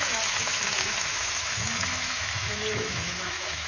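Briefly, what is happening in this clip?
Snails in their shells sizzling in hot oil in a pan, the sizzle slowly dying down.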